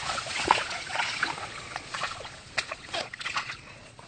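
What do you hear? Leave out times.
Irregular sloshing and splashing in shallow muddy water, mixed with grass rustling, as a crocodile is grappled by hand.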